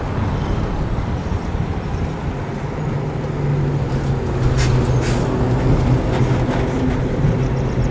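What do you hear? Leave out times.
Motor vehicle passing on a road.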